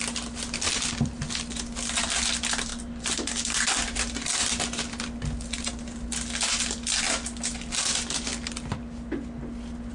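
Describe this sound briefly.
Foil wrappers of baseball card packs being torn open and crinkled by hand, in repeated bursts of crackling.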